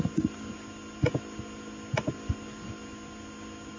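Computer keyboard keys and mouse clicks tapping faintly while login details are typed and submitted: a quick run of three taps near the start, then single and paired taps about a second apart, over a steady hum.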